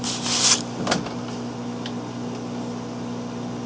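A short rustle and a sharp key click in the first second and a half, then a faint tick, as a computer keyboard is used to re-enter a command. A steady low electrical hum runs underneath.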